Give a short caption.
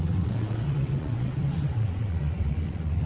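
Busy street traffic: buses, cars and motorbikes running past, a steady low rumble.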